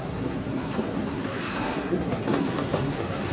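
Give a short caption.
Freight train rolling past, its wheels clicking steadily over the rail joints.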